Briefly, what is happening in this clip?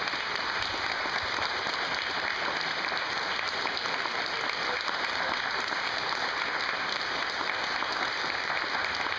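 Audience applauding.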